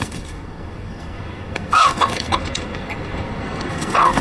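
White broiler rooster clucking in two short bursts, about two seconds in and again near the end, with a few light clicks between.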